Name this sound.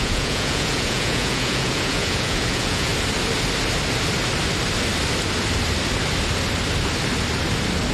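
wind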